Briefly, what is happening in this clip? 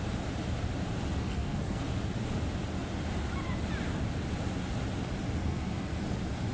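Waterfall pouring into a rock pool, with turbulent whitewater churning below it: a steady, unbroken rush of water.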